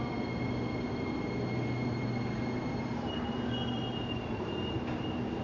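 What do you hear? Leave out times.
Metro train pulling into a station and slowing to a stop.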